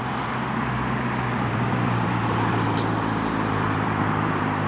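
Road traffic passing: a steady hiss of car tyres and engines, with a low engine drone that swells over the first couple of seconds.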